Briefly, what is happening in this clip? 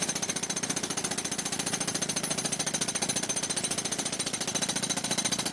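Jackhammer hammering continuously into concrete, loud and unbroken.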